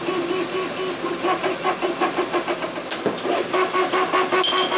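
A steady mechanical hum pulsing evenly about five times a second, with two sharp clicks a little past halfway.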